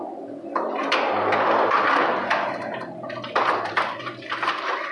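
Electrical wires in a distribution board being handled and pulled, rustling and scraping, with several sharp clicks and taps against the panel.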